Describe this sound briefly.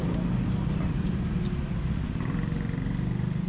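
A vehicle engine running steadily, a continuous low drone, with a few faint clicks over it.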